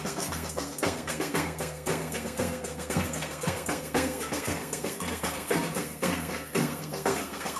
Maintenon, France - Outdoor candles parade
Children walking in the streets, during an outdoor-candles parade. Children are very proud and happy ! Sorry for the span, I didn't think about it.
13 July 2018, 23:00